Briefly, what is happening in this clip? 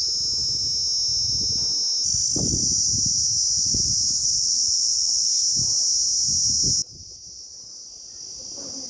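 Cicadas singing.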